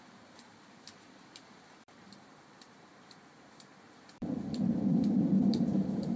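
Thunder rumbling low and loud from about two-thirds of the way in, starting and stopping abruptly. Before it, faint regular ticking about twice a second.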